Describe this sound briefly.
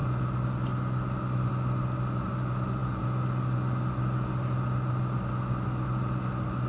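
Piper PA-46's engine and propeller droning steadily, heard from inside the cockpit.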